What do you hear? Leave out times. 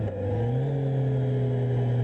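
Kawasaki Z1000SX's inline-four engine running at steady revs under way, its pitch drifting slowly.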